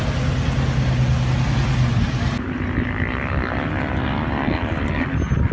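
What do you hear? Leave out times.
Nissan Armada's 5.6-litre V8 running at low revs as the SUV crawls over dirt mounds, growing louder as it comes closer.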